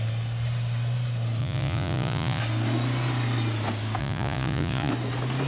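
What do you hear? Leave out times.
Mahindra Thar's engine pulling steadily under load as the 4x4 climbs a steep dirt slope, a loud even drone.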